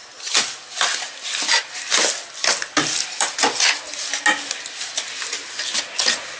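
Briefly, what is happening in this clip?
Irregular clinks, knocks and scrapes of sheet-metal parts being handled and worked, with a few sharper, louder clanks among many lighter taps.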